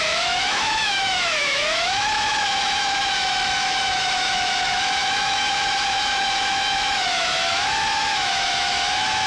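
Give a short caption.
Brushless motors and propellers of an Armattan Gecko 3-inch FPV quadcopter whining in flight, heard up close from its onboard camera.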